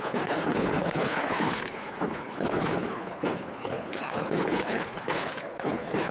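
Aerial fireworks going off in quick succession: a near-continuous run of bangs and crackling, with a sharp crack about two seconds in.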